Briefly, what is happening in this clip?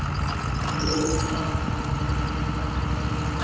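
A motor vehicle engine running steadily: a continuous low hum.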